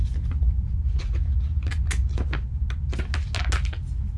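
Picture-book pages rustling and the book being handled, a run of short soft clicks and taps, over a steady low hum.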